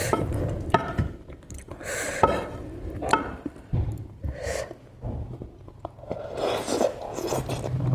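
Wooden spoon scraping and scooping through saucy macaroni in a pan, several short irregular scrapes. Mixed in are wet mouth sounds of eating the pasta.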